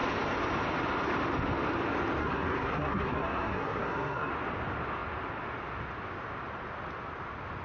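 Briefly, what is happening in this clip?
An SBB double-deck intercity train passes through the station without stopping, its wheels running loudly on the rails.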